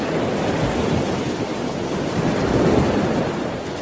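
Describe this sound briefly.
Ocean surf breaking on a beach.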